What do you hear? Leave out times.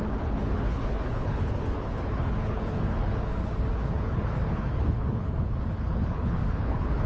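Road and traffic noise while driving on a city avenue: a steady rumble of engines and tyres.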